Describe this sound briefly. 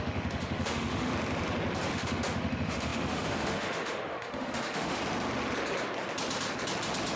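Machine-gun fire from several guns along a firing line. Single shots and short bursts come first.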